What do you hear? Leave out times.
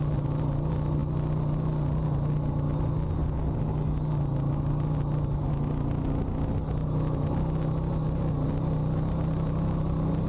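Honda ATV's single-cylinder four-stroke engine running steadily as the quad rides across rough ground, a low hum with rumble, dipping briefly a few times.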